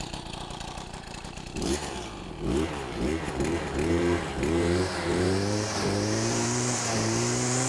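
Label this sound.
brush cutter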